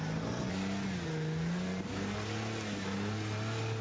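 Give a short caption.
Lifted 4x4 competition truck's engine revving up and down under load as it crawls over logs and rock steps.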